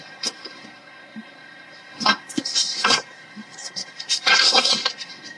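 Sheets of paper being handled and shuffled on a desk: a couple of short crinkles about two seconds in, then a longer rustle near the end, over a faint steady hum.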